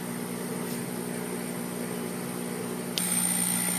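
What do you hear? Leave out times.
40-watt laser cutter running a test engrave, with its blower and pumps going: a steady electrical hum made of several even tones.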